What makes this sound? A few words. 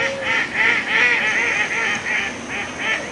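duck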